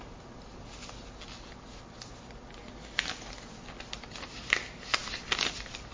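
Handling of the iPod Touch packaging: the box lid is lifted off and its cardboard and plastic parts rustle, click and scrape. The sharpest clicks come as a cluster of several between about three and six seconds in.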